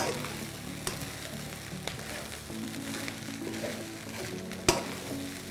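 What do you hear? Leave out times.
Vegetable fried rice sizzling in a wok as it is stirred and turned with a plastic spatula, with irregular sharp knocks of the spatula against the pan.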